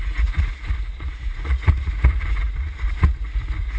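Wind rumbling on a helmet-mounted action-camera microphone while moving, with irregular sharp knocks and thumps every half second to second or so.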